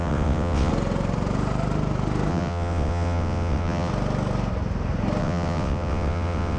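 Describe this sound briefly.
Go-kart engine heard from on board, running continuously with its pitch rising and falling as the kart speeds up and slows through the corners.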